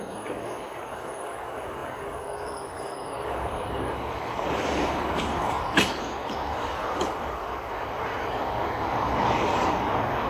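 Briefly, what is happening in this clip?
Electric-converted pickup truck moving slowly over a gravel drive, heard faintly: tyres crunching on stones, with no engine sound.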